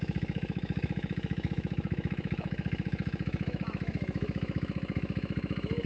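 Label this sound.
engine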